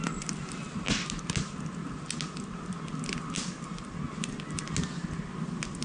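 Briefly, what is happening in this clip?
Wood campfire crackling quietly, with scattered sharp pops and snaps.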